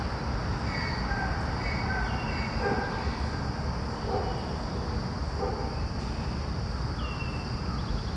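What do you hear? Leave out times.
Outdoor ambience: scattered short bird chirps and a steady high insect drone over a constant low rumble.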